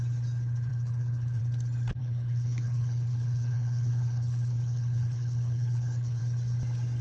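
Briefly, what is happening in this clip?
Metal lathe running with a four-jaw chuck spinning: a steady, loud motor hum with a high whine, as a twist drill in the tailstock bores into the workpiece.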